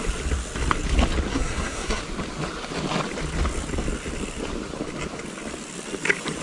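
Mountain bike riding down a snowy trail, heard from a camera on its handlebars: wind buffeting the microphone and tyres rolling over snow, with scattered clicks and rattles from the bike and a brief high squeak near the end.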